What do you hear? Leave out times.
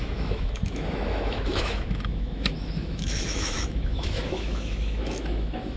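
Spinning reel being cranked on a retrieve, an uneven mechanical whirring of gears and bail with scattered sharp clicks, over a steady low rumble.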